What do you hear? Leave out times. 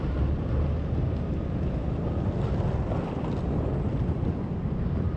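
Steady city street noise: a low traffic rumble, with wind buffeting the microphone.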